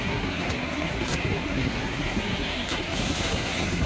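Steady low background rumble with a few faint, light clicks.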